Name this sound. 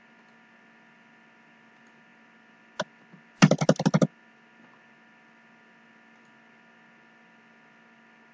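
computer keyboard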